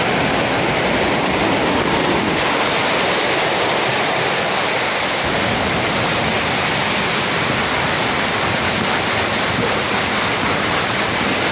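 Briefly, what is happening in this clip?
Running water rushing steadily.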